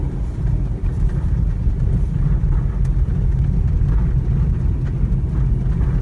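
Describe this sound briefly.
Steady low rumble of road and engine noise inside the cabin of a moving Subaru car.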